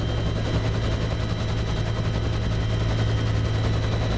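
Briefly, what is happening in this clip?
Bell UH-1 Huey helicopter in flight, heard from inside its open cabin: the fast, steady thudding of the two-blade main rotor over the turbine's running, with a steady high whine.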